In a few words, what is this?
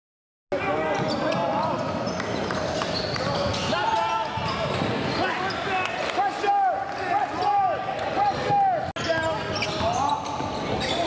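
basketball game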